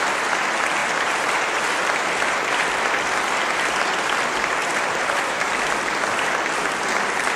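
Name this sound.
audience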